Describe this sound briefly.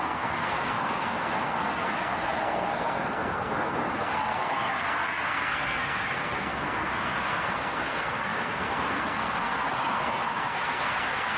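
Boeing 787 jet engines running at high power as the airliner starts its takeoff roll: a steady, loud engine noise.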